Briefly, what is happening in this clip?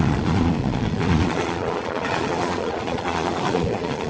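Freight cars of a passing CSX mixed freight train rolling by close at hand: a steady loud rumble of steel wheels on rail, with a continuous run of clacks as the trucks cross rail joints.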